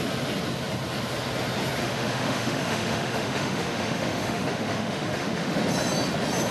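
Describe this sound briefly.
A diesel freight train led by four EMD SD70 locomotives and a CN SD75 passes close.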